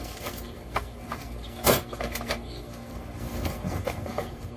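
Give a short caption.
Items being rummaged through in a box.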